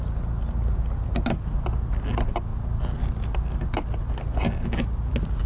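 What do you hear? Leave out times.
Small screwdriver and hands working a cable grommet into place on a camera bracket: scattered, irregular sharp clicks and taps of metal on plastic, over a steady low hum.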